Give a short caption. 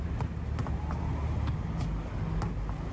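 A football being tapped and kicked about with the feet.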